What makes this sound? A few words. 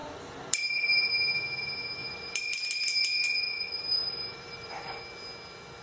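bell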